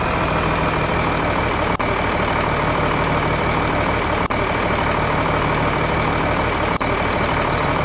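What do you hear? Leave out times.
Combine harvester's diesel engine running.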